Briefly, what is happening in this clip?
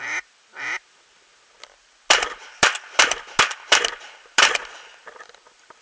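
Duck call sounding mallard-hen quacks: three.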